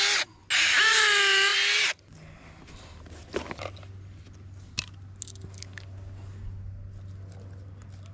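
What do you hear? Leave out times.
Cordless drill boring injection holes into a tree trunk near its base.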